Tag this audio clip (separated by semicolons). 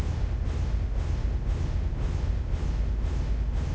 Submarine; Deep